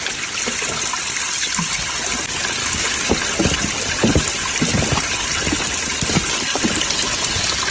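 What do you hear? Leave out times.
Thin stream of spring water trickling and splashing onto stones.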